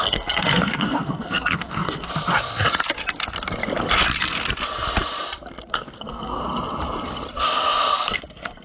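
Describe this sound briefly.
A scuba diver breathing through a regulator underwater.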